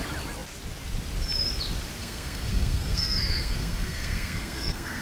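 Birds calling: a few high whistled notes that slide downward, spaced a couple of seconds apart, with some lower calls near the end, over a low rumble of wind on the microphone.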